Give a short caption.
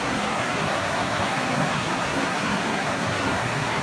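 River water rushing steadily over shallow rocky rapids, a constant even hiss.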